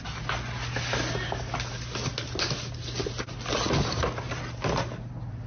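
Kraft paper bag rustling and crinkling as it is unfolded and opened, with a run of sharp paper crackles, the loudest about two seconds in. The crackling stops about four and a half seconds in.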